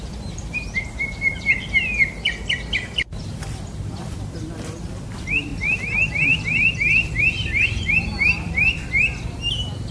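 Common blackbird singing: a short phrase of quick clear notes that breaks off abruptly about two and a half seconds in, then, after a pause, a run of about fifteen short, sharp repeated notes at about four a second.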